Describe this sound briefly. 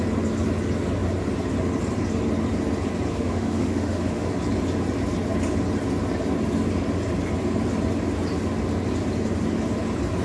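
Fish tank air bubbles and water bubbling and splashing steadily, over a steady low hum of the tank equipment.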